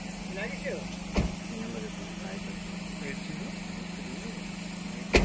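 A steady low hum with faint voices in the background, broken by two sharp knocks, one about a second in and one near the end.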